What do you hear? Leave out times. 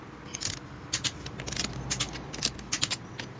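Hand ratchet wrench clicking in quick runs of sharp metallic clicks as it is swung back and forth tightening a nut.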